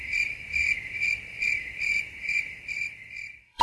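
Cricket chirping in an even pulse, a little over two chirps a second, fading out near the end. Just before the end there is a single loud, brief click.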